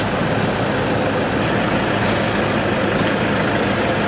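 Steady, dense background noise with a low hum and a few faint clicks.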